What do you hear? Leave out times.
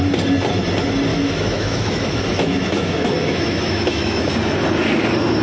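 Indian Railways diesel locomotive passing at close range.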